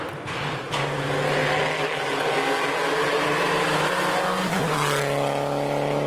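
World Rally Car's 1.6-litre turbocharged four-cylinder engine running hard at high revs. The note shifts and grows louder and fuller about five seconds in, then drops off abruptly for a moment near the end.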